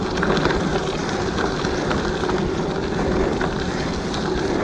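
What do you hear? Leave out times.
Giant Fathom mountain bike rolling along a dirt path: steady tyre noise with wind on the camera mic.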